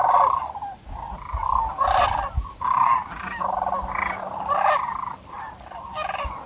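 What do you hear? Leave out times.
A large flock of sandhill cranes calling, many calls overlapping in a continuous chorus.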